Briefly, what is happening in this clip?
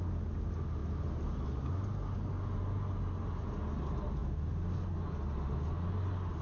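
Car engine revving hard and falling back again and again while drifting on ice, the pitch climbing and dropping with throttle and gear changes, with short sharp sounds between the revs.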